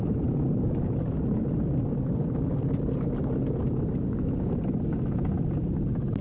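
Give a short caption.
Steady, loud rumble of a summer luge cart rolling down its track at speed.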